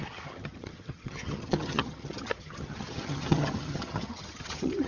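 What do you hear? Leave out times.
Footsteps crunching through deep snow, with twigs and snowy branches brushing and scraping against clothing in irregular crunches and scrapes.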